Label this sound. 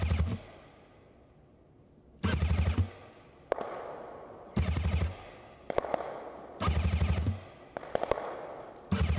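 gun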